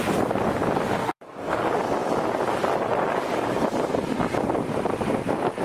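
A John Deere T670 combine harvester running as it harvests grain, largely covered by wind buffeting the microphone. The sound cuts out for a moment a little over a second in.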